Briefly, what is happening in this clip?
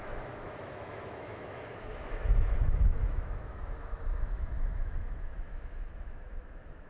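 ALFA-X E956 Shinkansen test train running past: a steady rushing.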